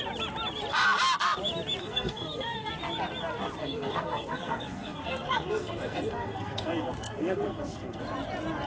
A big market takes place every Thursday in this small Indian town. Next to the cemetery instead selling animals: cows, pigs of the Indies, geese, chickens ...